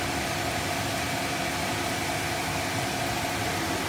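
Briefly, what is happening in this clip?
Cast stretch film extrusion line running: a steady whir of machinery with a few constant tones from its motors and drives, holding one level throughout.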